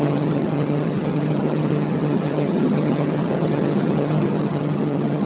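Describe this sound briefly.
A vehicle driving steadily through shallow floodwater on a road: a continuous low rumble of the motor mixed with water churning and washing under it.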